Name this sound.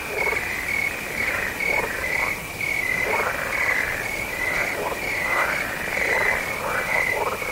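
frogs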